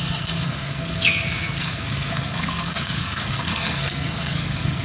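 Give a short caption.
Dry leaf litter crackling under a long-tailed macaque as she walks and forages, over a steady low hum.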